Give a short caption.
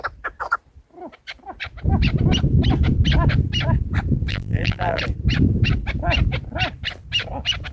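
Chukar partridge calling in long, rapid runs of clucks. Patches of low rumbling noise come and go beneath the calls.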